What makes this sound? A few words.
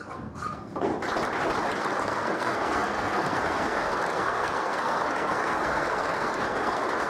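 applause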